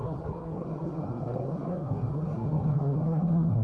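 Steady low background hum or rumble that grows louder over the last second.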